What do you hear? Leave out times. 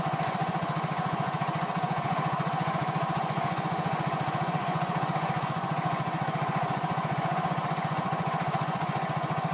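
A small engine running steadily at a constant speed, an even drone that does not change.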